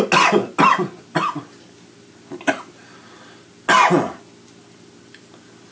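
A person coughing: a quick fit of four or five harsh coughs, then one more cough about three and a half seconds in.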